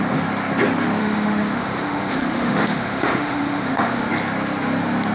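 Scattered small clicks and handling noises from gloved hands working an air filter loose on a carburetor, with one sharper click about three and a half seconds in, over a steady low hum.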